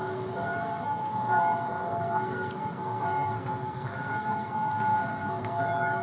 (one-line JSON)
{"title": "Wine Hill, Przemyśl, Poland - (873) Distant bells", "date": "2021-12-23 12:00:00", "description": "Recording made from a hill: distant bells play along with rustling leftovers from a construction site.\nAB stereo recording (29cm) made with Sennheiser MKH 8020 on Sound Devices MixPre-6 II.", "latitude": "49.80", "longitude": "22.77", "altitude": "262", "timezone": "Europe/Warsaw"}